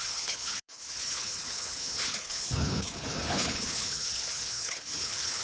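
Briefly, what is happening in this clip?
Beef cubes sizzling as they sear in a stainless steel pan while being stirred with a metal spatula.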